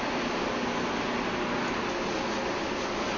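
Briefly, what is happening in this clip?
Steady rushing machine noise from the workshop, unchanging in level.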